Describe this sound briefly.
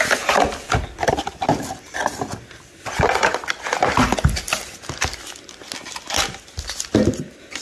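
Cardboard packaging being handled: a paperboard box slid out of its sleeve and opened, its flaps and paper inserts rustling and scraping, with occasional light knocks of the box on a wooden tabletop.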